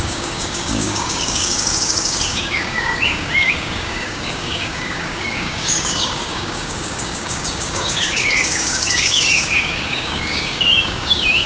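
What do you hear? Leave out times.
Forest ambience from a relaxation-sounds app: many songbirds chirping and whistling over a steady low hiss.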